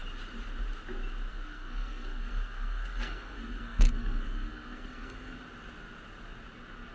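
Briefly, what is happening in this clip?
Garbage truck running with a steady hydraulic whine and low rumble as it ejects its load of recycling.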